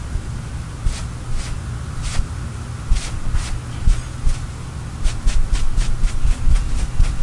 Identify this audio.
Makeup brush skin
makeup brush on skin
makeup, clothing-and-accessories, sounds, brushing, skin